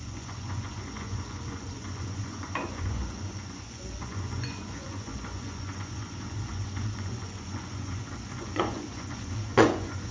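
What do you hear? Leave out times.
Onion-and-spice gravy with fried puti fish simmering quietly in a pan.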